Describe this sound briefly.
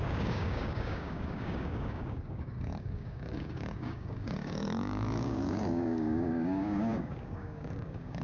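2020 TM 300 EN two-stroke dirt bike engine revving up and down hard under throttle, its pitch rising and falling through the gears, with heavy wind noise buffeting the microphone.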